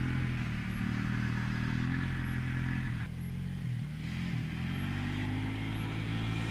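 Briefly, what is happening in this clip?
Suzuki Eiger 400 4x4 ATV's single-cylinder four-stroke engine running as the quad is ridden off: it revs up in repeated rising pulls through the gears.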